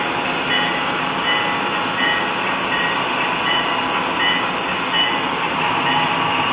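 HO-scale model locomotives running on the layout: a steady, dense running noise with a short bell-like tone repeating about every three-quarters of a second. Under it is the steady noise of a home air-conditioning blower.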